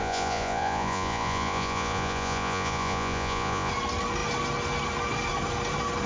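Electric tilt-head stand mixer running with its paddle attachment, beating softened butter. The motor whine climbs in pitch over the first second or two as the mixer speeds up, then holds steady.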